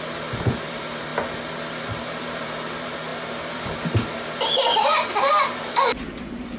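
A few soft, dull thumps, then a toddler's squealing laughter for about a second and a half, starting about two-thirds of the way in.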